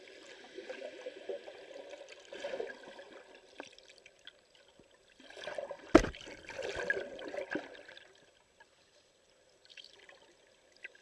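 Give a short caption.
Water swirling and bubbling as heard underwater by a camera below the surface, coming in uneven swells with quieter gaps.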